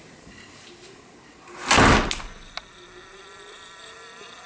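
A single loud thump about two seconds in, lasting under half a second, followed by a sharp click. A faint steady whine runs underneath.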